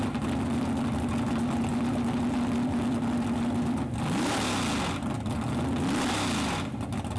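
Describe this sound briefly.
Supercharged 541 cubic inch Hemi V8 with twin 1200 Dominator carburettors, running on an engine stand. It idles steadily, broken by four quick throttle blips that rise and fall in pitch.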